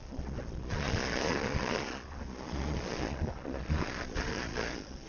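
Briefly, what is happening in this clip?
Wind buffeting the microphone while skis hiss and scrape over packed snow at speed.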